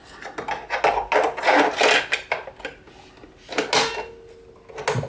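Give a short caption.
Plastic clicking and rattling as a cassette tape is slotted into the tape door of an ANAM portable radio-cassette recorder.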